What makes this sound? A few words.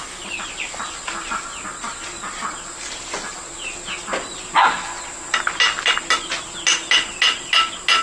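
trowel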